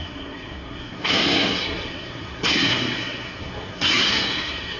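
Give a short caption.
Barbell with bumper plates touching down on a rubber gym floor during touch-and-go deadlift reps.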